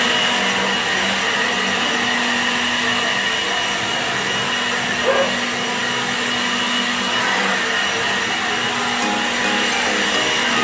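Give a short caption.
Handheld leaf blower running steadily, blowing leaves and pet hair off paving: a constant rush of air with a high motor whine over it.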